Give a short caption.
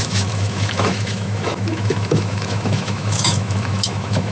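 Water boiling in a stainless steel saucepan, bubbling.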